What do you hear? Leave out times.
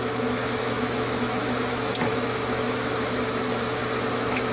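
A steady mechanical hum over a hiss, as from a running fan or household appliance.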